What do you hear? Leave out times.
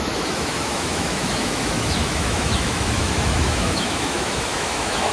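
Steady, even rushing background noise of a city street.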